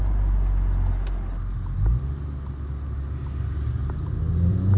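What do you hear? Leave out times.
Volkswagen Golf R's turbocharged four-cylinder engine and resonator-deleted exhaust heard from inside the cabin while driving, with a steady low drone.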